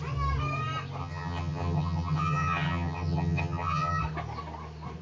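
A chicken calling three times, short pitched calls about a second and a half apart, over a steady low hum.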